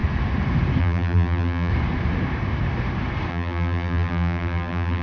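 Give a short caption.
Passenger coach running at speed: steady rumble of the wheels and running gear on the track, heard from inside the coach corridor.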